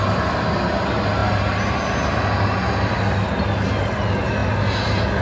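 RC scale trucks running steadily, a constant low engine-like hum such as their diesel sound modules give.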